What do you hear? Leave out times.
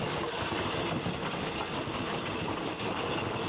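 Eastern & Oriental Express stainless-steel passenger carriages rolling past close by. The wheels run on the rails with a steady rumble and a dense run of small clicks.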